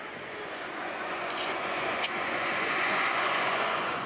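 A car driving past on the road, its engine and tyre noise swelling to loudest about three seconds in and then easing off.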